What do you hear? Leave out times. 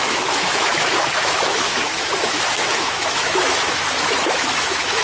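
Steady, even rushing hiss of outdoor lakeside ambience.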